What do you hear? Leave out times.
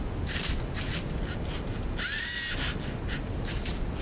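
LEGO Mindstorms NXT robot motors whirring in short bursts, some rising in pitch as they start, as the machine turns and flips a Rubik's cube. Short clicks and plastic knocks from the cube and gears come between the bursts.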